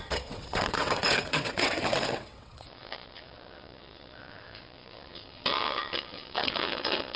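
BMX bike clattering on pavement and a steel street rail: sharp metallic clinks and knocks in two bursts, the first in the opening couple of seconds and the second starting suddenly past the middle, with a quieter stretch between.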